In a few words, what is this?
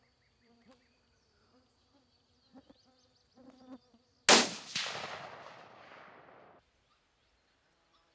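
rifle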